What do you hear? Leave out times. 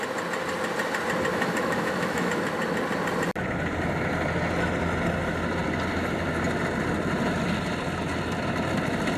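Kubota DC-105X combine harvester's diesel engine running steadily as the machine harvests rice.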